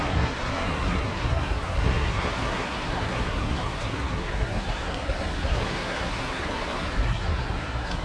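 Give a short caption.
Wind buffeting the microphone with a fluctuating low rumble, over the steady rush of a shallow stream running across a stony riverbed.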